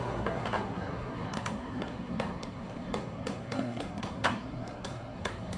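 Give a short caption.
Scattered small clicks and taps of a screwdriver working screws out of a Lenovo IdeaPad 3 laptop's plastic bottom cover.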